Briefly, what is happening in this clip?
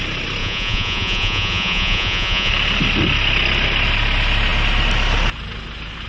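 Toyota Hilux double cab's 2.4-litre four-cylinder diesel engine running as the pickup crawls over rough ground, growing steadily louder.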